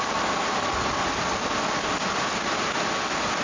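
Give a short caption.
Heavy monsoon rain pouring steadily onto the tracks and the station platform. A passing express train's rumble dies away under it in the first moments.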